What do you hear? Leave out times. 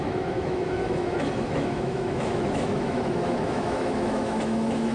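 Shinano Railway 115-series electric train pulling through the station close by.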